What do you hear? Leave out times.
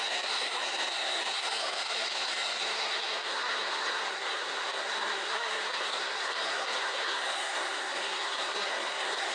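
Steady running noise heard from inside the cab of a Scania R500 truck creeping along a ferry's vehicle deck, its engine running at low speed, with a rattle mixed in.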